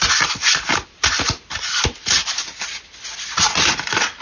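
A deck of tarot cards being shuffled by hand: an uneven run of quick card slaps and rustles.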